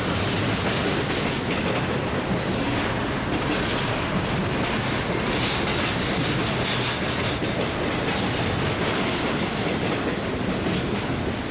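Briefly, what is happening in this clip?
Union Pacific double-stack intermodal train rolling past: a steady rumble of well cars with wheels clicking over the rail joints, and a few brief high wheel squeals.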